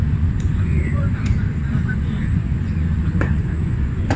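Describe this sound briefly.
Open-air field ambience: a steady low wind rumble on the microphone, faint distant calls now and then, and four sharp clicks.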